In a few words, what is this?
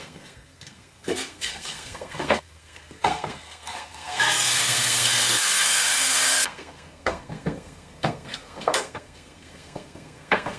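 circular saw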